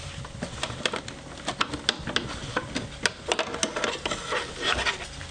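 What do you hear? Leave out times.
Embroidery hoop and fabric being handled and taken off a Brother SE600-series embroidery machine: irregular plastic clicks and knocks with fabric rustling, over a faint steady hum.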